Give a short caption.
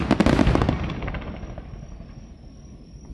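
Fireworks display.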